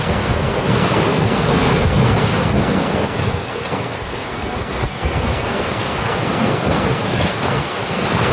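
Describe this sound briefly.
Wind and sea surf on a rocky shore.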